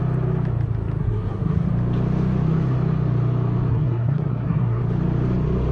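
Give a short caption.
Motor scooter engine running steadily while riding along at low speed.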